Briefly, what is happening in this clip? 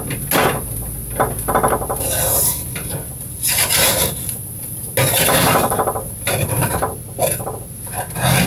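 Kitchen handling noises: scattered clicks, knocks and rubbing as things are moved about while cooking.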